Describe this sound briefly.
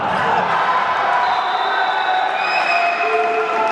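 Futsal play in a sports hall: several players' voices shouting and calling out, echoing in the hall.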